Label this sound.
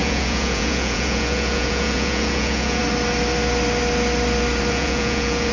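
crane engine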